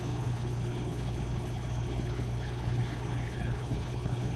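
New York rooftop air-conditioning unit running just after start-up, its compressor and condenser fan giving a steady low hum while the system is partway through being charged with refrigerant.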